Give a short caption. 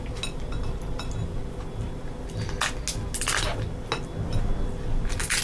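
Boiled lobster shell being cracked and pulled apart by hand: a series of short, sharp cracks and crunches.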